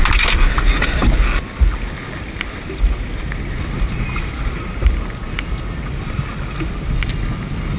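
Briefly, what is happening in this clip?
A freshly gaffed yellowtail thrashing on the boat's deck.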